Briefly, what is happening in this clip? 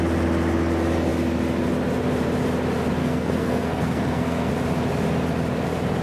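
Cessna 177B's four-cylinder Lycoming engine and propeller droning steadily in cruise flight, heard from inside the cabin.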